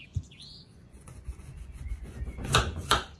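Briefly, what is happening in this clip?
Chef's knife slicing raw potatoes on a wooden cutting board: a series of sharp, irregularly spaced knocks as the blade cuts through and meets the board.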